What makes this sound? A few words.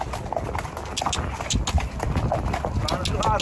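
horse hooves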